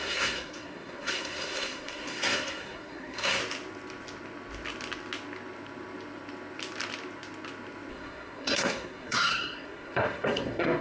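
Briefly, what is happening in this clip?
Kitchen handling noises.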